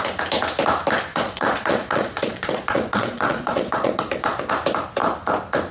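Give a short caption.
Applause after a guitar performance.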